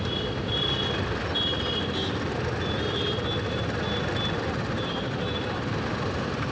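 Steady rumble of road traffic, with short high-pitched beeps coming and going.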